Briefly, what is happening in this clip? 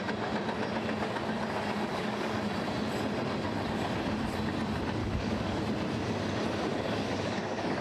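BNSF GE ET44C4 diesel locomotives running past under power.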